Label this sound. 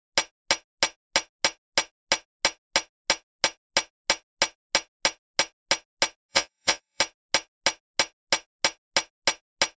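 ticking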